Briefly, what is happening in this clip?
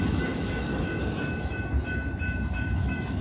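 Freight train of empty double-stack intermodal well cars rolling past: a steady noise of steel wheels on the rails.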